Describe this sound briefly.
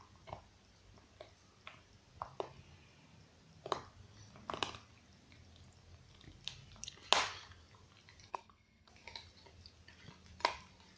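A dog gnawing on a bone: irregular sharp clicks and cracks of teeth on bone, with a few louder cracks spread through.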